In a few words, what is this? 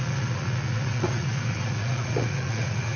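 machine hum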